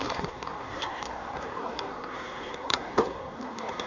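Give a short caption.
Specialized Levo e-mountain bike's mid-drive motor whining under pedal assist.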